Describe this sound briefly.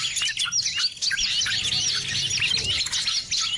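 Dense, unbroken chorus of many small songbirds chattering, chirping and trilling at once, mixed together as a bird-trapping lure ('suara pikat') meant to draw wild birds in.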